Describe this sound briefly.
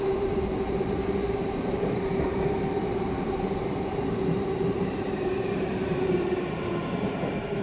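A Y500-series electric train running through a subway tunnel, heard from inside the car: a loud, steady rumble of wheels on rails with a humming tone that holds steady for most of the time.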